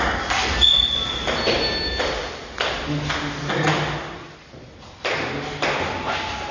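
Table tennis ball clicking off bats and the table in a doubles rally, about a stroke a second, stopping about three seconds in; after a short lull the ball clicks again a few times near the end.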